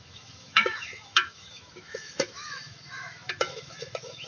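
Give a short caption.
A long metal spoon stirring chicken karahi in a round metal pot over a wood fire, striking the pot with about five sharp clinks.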